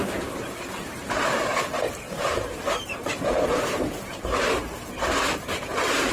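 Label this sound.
quail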